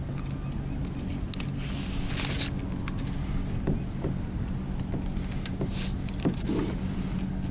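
Scattered light clicks and rattles of a tape measure being pulled out and handled, over a steady low hum.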